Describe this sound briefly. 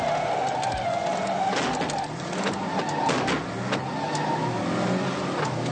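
Cars driven hard on a dirt track: engines revving and changing pitch, with tyres skidding on loose ground.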